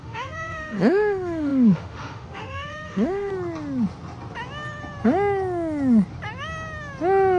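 A domestic cat giving four long, drawn-out meows about two seconds apart, each rising and then falling in pitch.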